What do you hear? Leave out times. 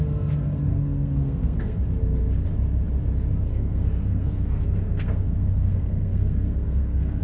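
Inside a Class 172 Turbostar diesel multiple unit under way: a steady drone from its underfloor diesel engine and transmission over the rumble of wheels on track.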